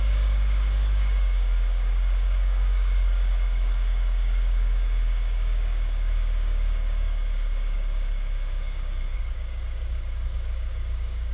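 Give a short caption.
2015 Subaru WRX's turbocharged 2.0-litre flat-four idling steadily.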